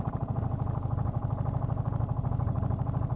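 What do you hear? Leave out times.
Small outrigger fishing boat's engine running steadily under way, an even, continuous drone with little change in speed.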